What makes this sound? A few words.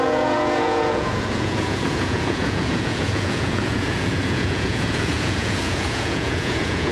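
freight train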